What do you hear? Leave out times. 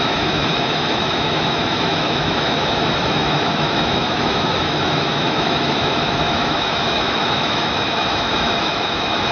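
F-35B's Pratt & Whitney F135 turbofan running with the jet parked for a hot reload: a steady jet whine of several high tones over a continuous rush.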